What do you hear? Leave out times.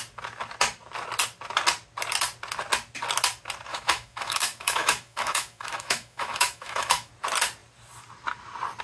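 3D-printed plastic parts of a mechanical seven-segment counter clicking as its arms and ratchet mechanism are worked by hand.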